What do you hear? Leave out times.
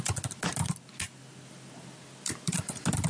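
Typing on a computer keyboard in two quick runs of keystrokes.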